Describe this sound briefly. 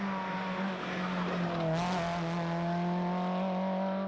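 Renault Clio Ragnotti N3 rally car's four-cylinder engine at high revs on a stage, its note holding high with brief dips in revs and recovering.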